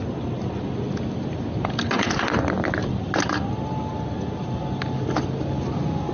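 Sharp clicks and clatter of small hard plastic and metal parts as a plastic toy-car wheel is worked apart with pliers: a quick run of clicks about two seconds in, then two more a second later.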